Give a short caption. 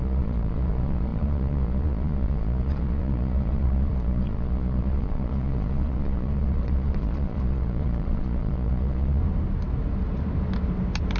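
Steady low rumble in the cabin of an Airbus A321 taxiing on the ground: engine noise at taxi power mixed with the wheels rolling over the pavement.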